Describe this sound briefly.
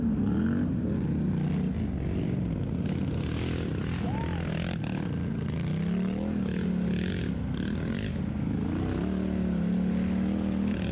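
A 4x4 race ATV's engine, heard from an onboard camera, revving up and dropping back again and again as the rider accelerates and backs off through the course.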